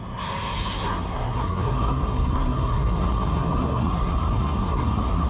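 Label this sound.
machinery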